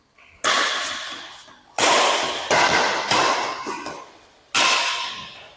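Badminton racket strikes on a shuttlecock during a rally, five sharp cracks at uneven spacing, each ringing out for about a second in the hard-walled hall.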